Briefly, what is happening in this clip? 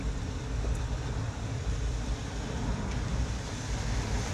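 A motor vehicle running on the wet road.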